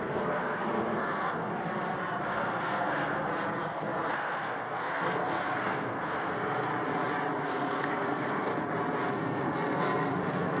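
Loud, steady roar of an F-22 Raptor's twin jet engines as the fighter flies a display overhead.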